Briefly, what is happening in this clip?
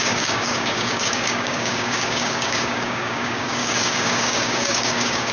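Double-sided tape being handled: its blue backing peeled off and crumpled by hand, giving irregular scratchy rustles and small clicks. A steady low hum runs underneath.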